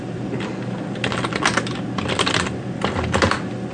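Typing on a computer keyboard: several short runs of keystrokes with pauses between them, entering a username and password.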